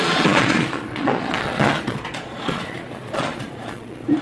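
Battery-operated bump-and-go toy ambulance running on a hardwood floor: a small motor whirring and plastic wheels rattling, with scattered knocks, louder in the first second and quieter after.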